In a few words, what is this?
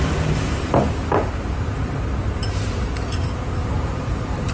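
spoon and bowl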